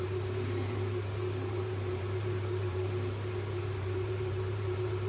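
Steady kitchen hum: a constant low machine drone with a soft even hiss over it, unchanging throughout, as an uttapam cooks on a tawa over a lit gas burner.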